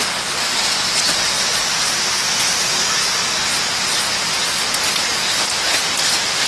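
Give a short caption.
A tent pole being fed through the fabric sleeve of a tent.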